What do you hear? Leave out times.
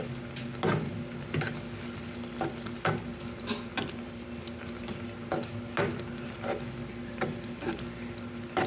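Saba banana pieces sizzling steadily in hot oil in a metal frying pan, their sugar coating caramelizing. Irregular sharp clicks and scrapes come from a metal slotted spatula against the pan and the bananas as the pieces are turned.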